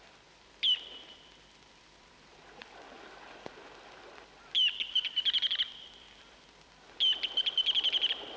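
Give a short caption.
Ruddy turnstone calling: four bursts of high, rattling chatter, each a sharp note running into a fast stuttering series, one of them cut short after the first note.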